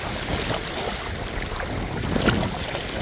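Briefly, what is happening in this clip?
Sea waves washing, with wind rumbling on the microphone.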